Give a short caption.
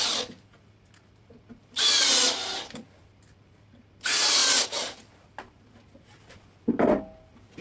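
Cordless drill-driver driving screws through a lathe faceplate into a wooden bowl blank.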